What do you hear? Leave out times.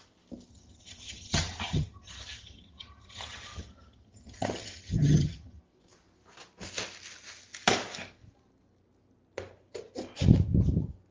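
A knife slicing along the tape and seams of a cardboard box in irregular scraping strokes.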